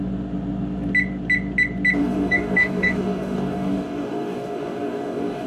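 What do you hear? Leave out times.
Tappan oven's touch control panel beeping at each button press as the bake temperature is stepped down: one short high beep.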